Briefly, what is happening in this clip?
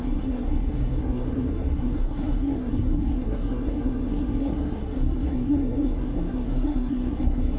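Passenger train running, heard from inside the carriage: a steady low rumble with a constant hum, and scattered clicks and knocks from the wheels and running gear.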